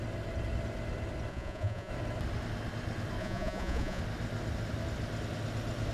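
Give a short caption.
A long convoy of farm tractors passing close by, their diesel engines running steadily, with horns honking.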